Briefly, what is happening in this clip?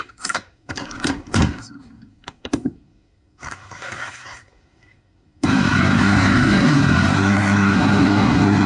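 Clicks and knocks of a Nespresso capsule being handled and loaded.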